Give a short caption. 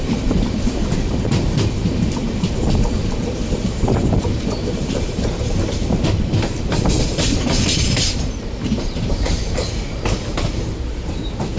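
Indian Railways passenger coach running at speed, heard at the open doorway: a steady rumble of wheels on rail with clicks and wind.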